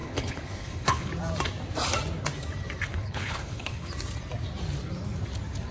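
Badminton racquets striking a shuttlecock during a fast doubles rally: a string of sharp pops roughly a second apart, the loudest just after the start, ending about three seconds in. A steady low background rumble lies underneath.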